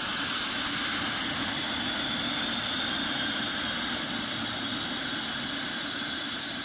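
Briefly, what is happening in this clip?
Eurocopter EC120 Colibri helicopter turbine running.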